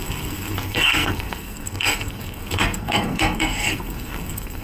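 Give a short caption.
A pot of stew simmering with a steady bubbling hiss.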